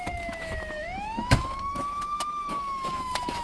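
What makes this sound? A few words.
siren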